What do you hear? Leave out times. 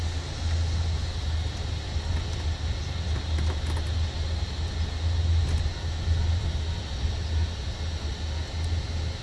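Bus engine and road noise heard from inside the upper deck while travelling, a steady deep rumble.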